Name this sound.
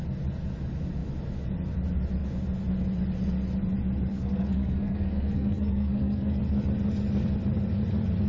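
diesel locomotive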